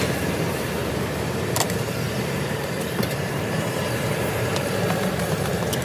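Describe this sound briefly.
Steady street traffic noise with a low rumble, broken by a few sharp clicks and clinks of utensils.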